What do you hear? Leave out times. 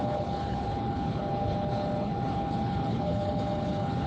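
Railway level-crossing warning alarm sounding.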